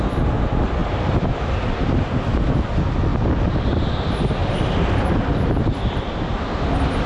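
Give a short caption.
Go-kart driving at racing speed, heard from on board: a steady, dense running rumble of the kart and its tyres on the track.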